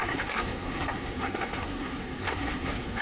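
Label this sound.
packaging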